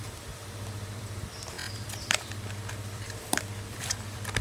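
Pink slime being squeezed and kneaded by hand in a plastic cup, giving a few sharp pops, about three, over a steady low hum.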